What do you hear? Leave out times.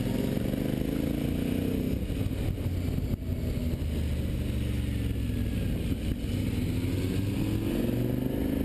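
Motorcycle engine pulling through a run of bends, its pitch rising under acceleration and dropping back several times, over steady wind and road noise.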